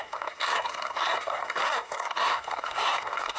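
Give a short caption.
Skew chisel shaving a maple spool turning on a pole lathe.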